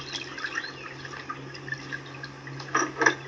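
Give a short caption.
Water splashing and dripping from a cast-iron hand pump as hands cup it and splash it on a face.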